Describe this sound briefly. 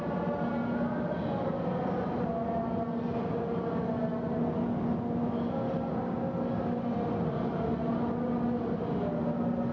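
EF64 1000-series DC electric locomotive moving slowly away, a steady machine hum with several whining tones that drift slightly lower and fade as it goes, echoing in the station hall.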